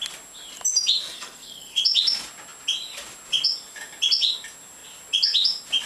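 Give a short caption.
Major goldfinches (Carduelis carduelis major) calling.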